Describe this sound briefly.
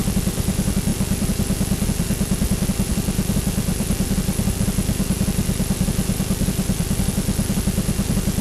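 Steady low buzzing hum with a thin high whine over it: the playback noise of a blank, unrecorded stretch of VHS tape showing static.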